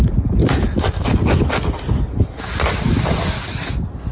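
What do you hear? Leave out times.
Metal pizza cutter wheel crunching through the crisp, cheese-crusted edge of a deep dish pizza: a run of crackly clicks and scrapes.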